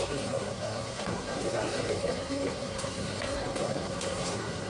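Rotis cooking on a large iron tawa over a wood fire: a steady sizzle and crackle, broken by a few sharp clicks.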